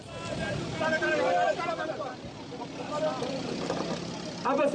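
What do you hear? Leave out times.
Street crowd voices over the steady running of a vehicle engine.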